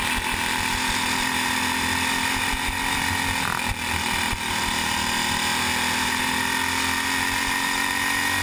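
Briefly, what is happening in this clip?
Racing kart's small engine running loud at high revs under the driver, dipping in pitch and climbing again several times as it slows for the turns and accelerates out of them.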